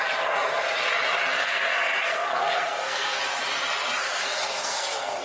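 Can of expanding spray foam hissing steadily as foam is dispensed into the gap between the new window and its frame, cutting off suddenly near the end as the trigger is released.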